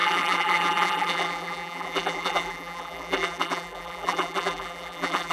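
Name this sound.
freight train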